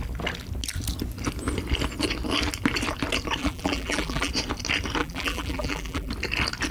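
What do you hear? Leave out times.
Close-miked chewing of nigiri sushi: a dense, steady stream of small wet mouth clicks and smacks.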